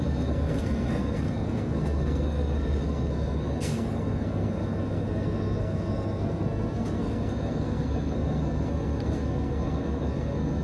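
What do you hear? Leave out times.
Nova Bus LFS city bus running.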